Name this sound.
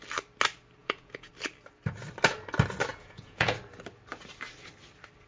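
paper distressing tool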